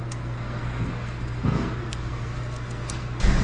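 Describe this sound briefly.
Steel snap ring being pushed and bent by hand into its groove on a final drive torque hub's brake piston: light metallic clicks and scrapes.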